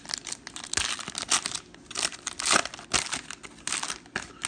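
Foil trading-card pack wrapper crinkling and tearing as it is ripped open by hand, in a dense run of sharp crackles.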